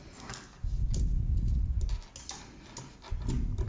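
Small metallic clicks and handling rustle as SMA coax connectors are fitted by hand to a small RF circuit board, with a stretch of low rumble in the middle.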